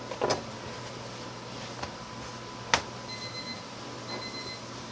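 Chef's knife cutting through stacked fresh pasta sheets on a wooden board: a few sudden knocks of the blade and dough on the board, the sharpest about three seconds in, over a faint steady hum.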